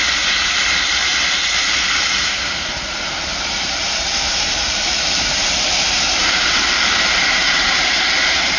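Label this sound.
steam locomotive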